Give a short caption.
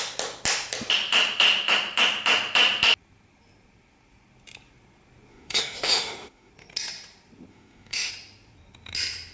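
Thin brass sheet being cut with hand shears.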